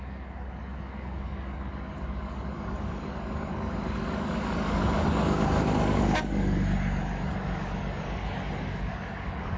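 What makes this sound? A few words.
truck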